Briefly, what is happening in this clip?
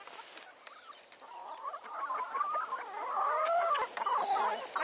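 A flock of free-range hens, including re-homed ex-battery hens, clucking continuously, many calls overlapping.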